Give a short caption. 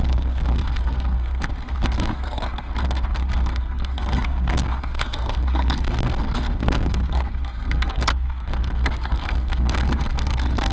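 Mountain bike ridden fast over a rocky trail, heard from a camera on the bike or rider: constant rattling and clicking of the bike over stones, over a steady low rumble of wind on the microphone.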